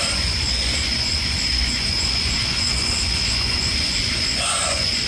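Crickets chirping faintly and steadily, a high drone with soft chirps about three times a second, over a low rumble. A brief soft rustle comes near the end.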